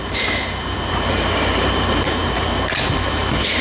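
Tarot cards being handled and slid on a wooden table: a soft rustle with a few light clicks and taps about two and three seconds in, over a low steady hum.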